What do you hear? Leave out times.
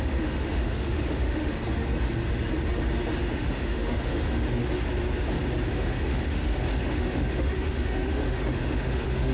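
Indian Railways freight train's open-top wagons rolling past, the steel wheels rumbling and clattering over the rails in a deep, steady roll.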